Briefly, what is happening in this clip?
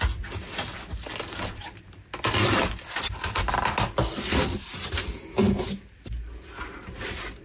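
Light metallic clicks and taps over a low hum as a spirit level is set against steel head studs in an engine block.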